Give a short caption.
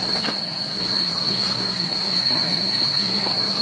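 Steady, high-pitched insect chorus droning on one unbroken note over a continuous hiss.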